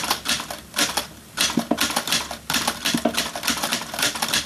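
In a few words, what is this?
clicks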